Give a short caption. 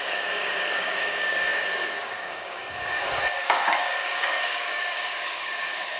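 Stand mixer running steadily, beating butter and sugar while eggs are added one at a time.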